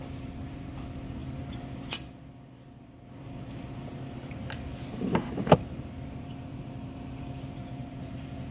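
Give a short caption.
Blower fan of an air purifier demo unit running steadily with a hum.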